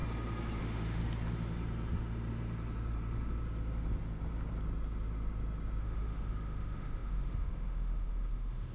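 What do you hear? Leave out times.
Pickup truck driving, heard from inside the cab: a steady engine drone with low road rumble.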